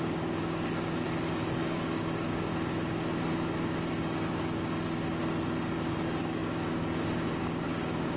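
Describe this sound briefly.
Single-engine propeller plane's engine and propeller droning steadily in flight, heard from inside the cockpit, the engine speed holding constant throughout.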